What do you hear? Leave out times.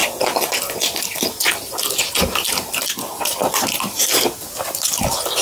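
Close-up eating sounds of makai dhido (maize dough) and chicken curry eaten by hand: wet chewing with many quick sharp mouth clicks and smacks.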